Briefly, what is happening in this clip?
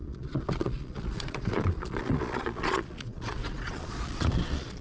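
Hands rummaging through a case of costume jewelry and small trinkets: scattered clicks, rattles and scrapes, with a few louder knocks.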